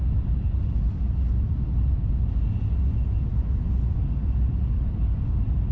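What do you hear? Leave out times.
Shinkansen bullet train running at speed, heard from inside the passenger cabin.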